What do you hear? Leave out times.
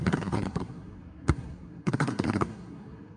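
Aerial fireworks display: an irregular string of shell bursts, each a sharp bang with a rumbling echo.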